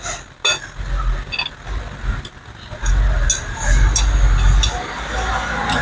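Hand tools working on a removed Honda CB150R electric starter motor being taken apart: a sharp metallic click about half a second in, then scattered ticks and clinks of metal on metal, with handling noise and a thin high-pitched scrape in the middle as a long metal tool is worked against the motor's end.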